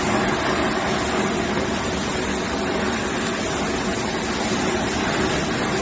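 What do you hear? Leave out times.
Automatic towel packing machine running: a steady, even mechanical noise with a faint low hum and no distinct clatter.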